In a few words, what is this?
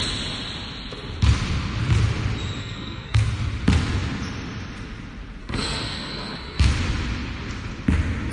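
basketball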